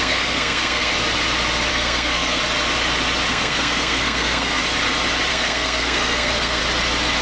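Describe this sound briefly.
Home-built band sawmill running, its blade sawing lengthwise through a large log on the carriage: a steady loud mechanical rasp with a constant high tone.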